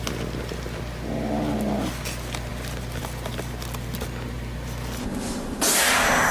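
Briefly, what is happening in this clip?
A cat growling low in two short spells.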